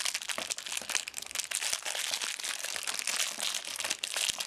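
Clear plastic packet of dog chews crinkling and rustling as it is handled and opened by hand, a dense run of small crackles.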